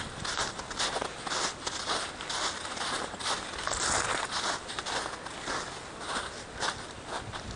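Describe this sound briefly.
A person's footsteps walking over thin snow, a steady run of short steps.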